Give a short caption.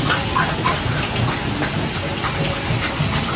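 Bathroom tap running a thin steady stream into the sink basin, with small scattered clicks and scrapes over it.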